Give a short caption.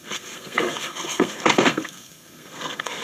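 A small pointed tool scraping and prying at the stuck end flap of a cardboard toy box.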